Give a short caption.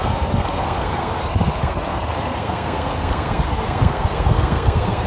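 Wind buffeting the microphone in uneven gusts.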